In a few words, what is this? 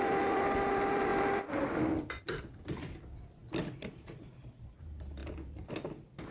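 lathe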